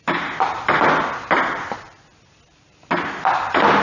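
Table tennis ball clicking sharply off bat, table and rebound board in two quick runs of several hits each, a rally of serve and return, with a short echo after each click.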